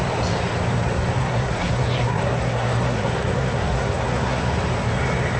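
Two racehorses trotting on a sand training track, their hoofbeats soft and indistinct under a steady low rumble.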